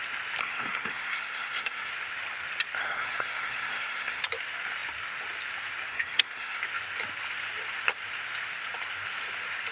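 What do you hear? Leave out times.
Close-up eating sounds of a man eating rice and fish curry by hand.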